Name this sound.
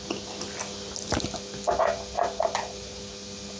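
screwdriver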